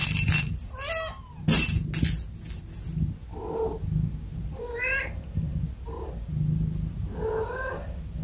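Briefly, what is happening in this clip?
Short, quiet cat meows repeated on and off, typical of a mother cat calling her kittens to nurse.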